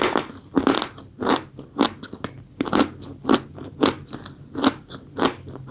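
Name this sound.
chalk chewing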